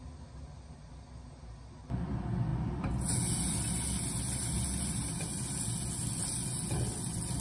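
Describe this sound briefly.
Steady sizzling of spaghetti and cream mushroom sauce cooking in a hot pan on a gas burner.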